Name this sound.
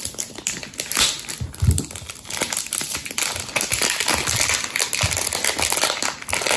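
packaging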